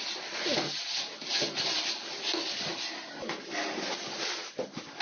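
Plastic packing straps and a cardboard box being handled: irregular rustling and scraping of cardboard and plastic, with scattered light knocks.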